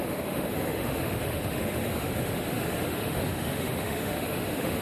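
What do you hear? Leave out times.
Steady rush of wind over the microphone of a camera mounted on a hang glider's wing in flight: a dense, even low rumble with no engine tone.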